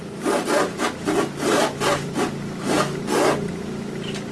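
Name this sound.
marker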